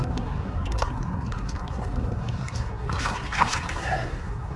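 Lake water sloshing and splashing against a hand as a large crappie is held in the water and released, with a cluster of splashes about two and a half to three and a half seconds in. A steady low rumble runs underneath.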